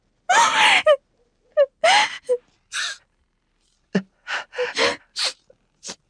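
A woman crying: a string of short sobs and gasping breaths, some with a wavering voiced cry, broken up by brief silences.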